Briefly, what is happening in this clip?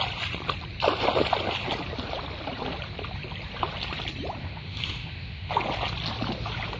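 Water sloshing and splashing in an irregular run as a person wades through a shallow, weedy pond and sweeps a hand scoop net through the water.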